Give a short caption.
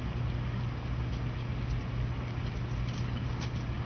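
Water rushing and splashing into a concrete fish-hatchery tank, churning the surface to foam, over a low steady hum, with a few light knocks scattered through.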